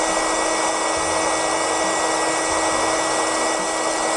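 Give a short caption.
Small electric air pump running steadily with a high, constant motor whine while it inflates an inflatable fish toy.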